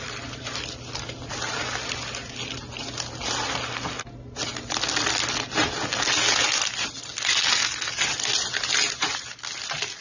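Blue slime kneaded and squeezed with small white foam beads, the beads crackling and popping in dense little clicks. There is a brief break about four and a half seconds in, then louder, denser crackling, and the sound cuts off just before the end.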